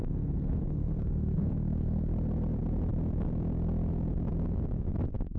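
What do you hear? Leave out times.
Suzuki Burgman 400 scooter's single-cylinder engine running at a steady cruise, heard under loud wind buffeting on the microphone.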